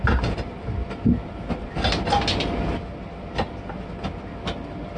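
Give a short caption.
Metal parts of an antique Westinghouse table fan motor clinking and knocking together as the housing is handled and fitted. The knocks are irregular and come in small clusters.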